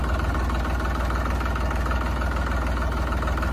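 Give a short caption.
Vehicle engine running steadily.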